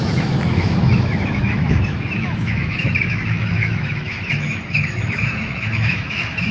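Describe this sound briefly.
A flock of crows calling continuously over a low city rumble.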